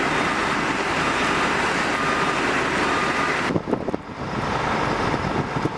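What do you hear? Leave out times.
Steady noise of running vehicle engines.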